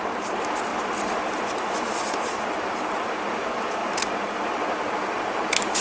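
Scissors snipping through layered paper: one short snip about halfway through, then two or three quick snips near the end, over a steady background hiss.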